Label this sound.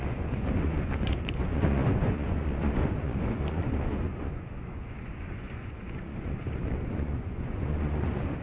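wind noise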